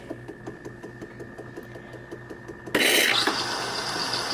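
One-touch espresso machine working through a cafe latte cycle: a soft, even ticking of about seven or eight strokes a second, then, about three seconds in, a sudden loud hiss that settles into a steady rushing noise.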